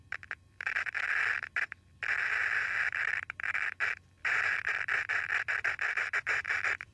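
Small speaker of a vintage Coronado AM transistor pocket radio putting out loud harsh noise in bursts that cut in and out abruptly. The radio draws too much current with its audio output transistors getting hot, a short that the repairer suspects lies in bad output transistors.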